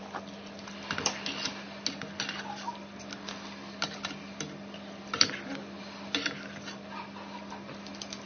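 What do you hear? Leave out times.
A utensil clinking and scraping against a metal pot of cooking ramyun noodles: scattered sharp clicks throughout.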